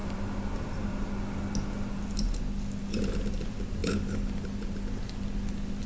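Scattered light clicks and taps as a small circuit board and a soldering iron are handled during hand soldering, over a steady low electrical hum.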